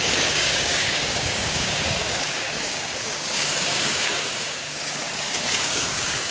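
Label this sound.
waves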